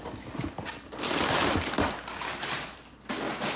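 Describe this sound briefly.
Cardboard shipping box being opened by hand: scattered knocks and taps on the cardboard as the flaps are handled.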